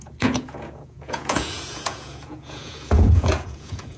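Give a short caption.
Handling noises: a sharp click, a short rustle.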